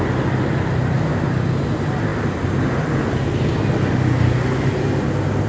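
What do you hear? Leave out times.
Steady low hum of a motor vehicle engine running, amid road traffic noise.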